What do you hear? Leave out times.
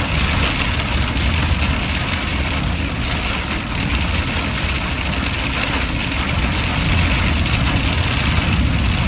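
Heavy rain beating on a car's roof and windshield over the steady low rumble of the engine and tyres on a wet road, heard from inside the moving car.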